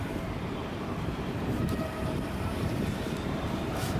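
Steady low rumble of a subway station, from trains or escalator machinery, with no clear rhythm.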